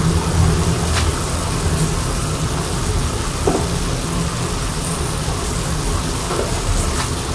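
Chicken breast slices and onion simmering in their juices in a pan, giving a soft, steady sizzle, with a few faint clicks.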